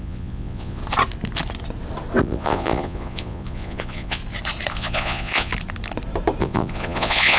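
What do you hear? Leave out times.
Foil Pokémon booster pack wrapper being crinkled and torn open, with scattered sharp snaps and rustles of cards being handled.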